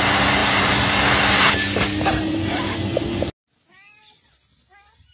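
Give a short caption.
A vacuum cleaner running loud and steady.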